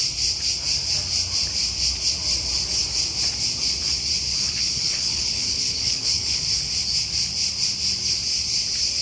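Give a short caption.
A chorus of cicadas gives a continuous, high-pitched buzz with a fast, fine pulse.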